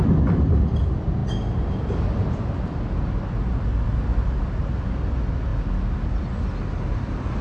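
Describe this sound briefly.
Tram running on street rails.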